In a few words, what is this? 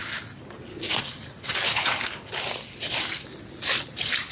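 footsteps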